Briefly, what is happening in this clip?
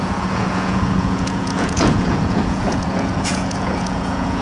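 Diesel semi-truck running steadily at low speed as it pulls a shipping container past.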